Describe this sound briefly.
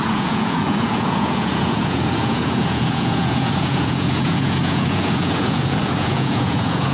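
Steady rumble of road traffic.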